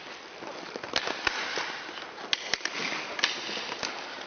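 Inline hockey sticks clacking against a plastic puck during passing play, about six sharp cracks over a steady hiss of room noise, each echoing through the big arena.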